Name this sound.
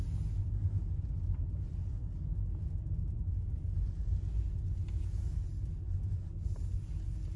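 car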